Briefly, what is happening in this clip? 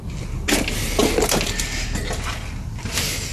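Footsteps and scuffs on a concrete floor at an uneven walking pace.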